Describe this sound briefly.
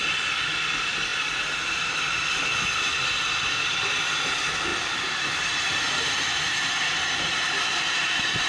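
LSWR T9 4-4-0 steam locomotive moving slowly at low speed with a steady steam hiss, growing gradually louder as it draws closer.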